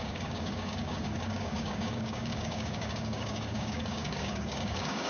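Drag race car's engine idling loudly and steadily as the car rolls up to the start line; just before the end the pitch rises and falls briefly.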